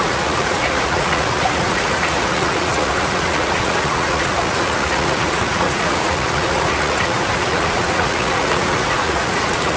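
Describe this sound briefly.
Steady rain falling, an even, unbroken hiss of drops that holds at the same level throughout.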